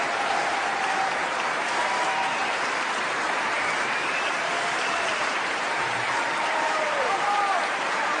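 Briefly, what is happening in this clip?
Sustained audience applause, a dense, even clapping that holds steady throughout.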